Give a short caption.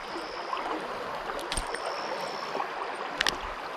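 Creek water running steadily.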